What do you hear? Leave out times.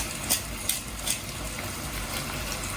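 A frying pan of onion and tomato sauce sizzling steadily on the stove.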